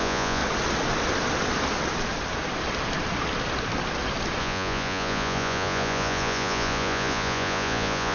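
Steady rushing of a small creek's running water, an even hiss with no separate strokes.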